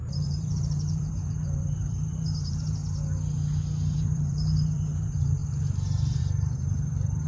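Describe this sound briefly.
Outdoor insect sound.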